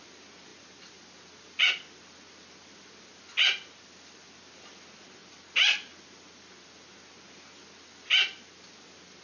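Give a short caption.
Sugar glider barking.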